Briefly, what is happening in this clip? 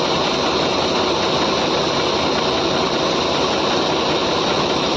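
Heavy construction-machine diesel engine running steadily, a loud, even drone with no revving or knocks.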